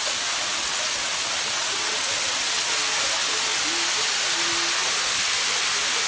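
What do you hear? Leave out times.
Waterfall pouring down a rock face into a pool: a steady loud hiss of falling water.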